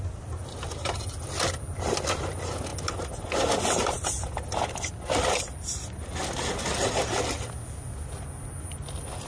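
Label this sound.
RC crawler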